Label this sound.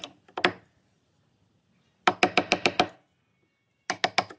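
chisel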